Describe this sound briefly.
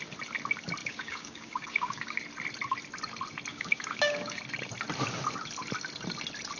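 Water from a Kelvin water dropper trickling and dripping into glass beakers, a steady splashing hiss with many small drip ticks.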